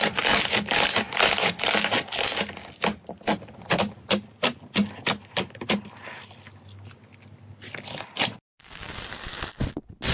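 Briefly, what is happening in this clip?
Slime being pressed and poked with fingers and a tool.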